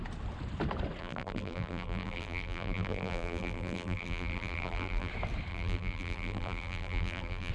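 Wind buffeting the microphone and choppy water against an open fishing boat's hull, with a small spinning reel being cranked to bring in a hooked fish; a steady high whine begins about one and a half seconds in.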